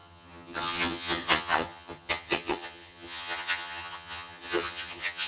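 An irregular clatter of sharp knocks and clicks, about a dozen over five seconds, starting about half a second in.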